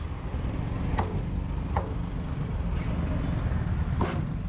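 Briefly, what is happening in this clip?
Meat cleaver chopping crocodile meat on a thick wooden chopping block.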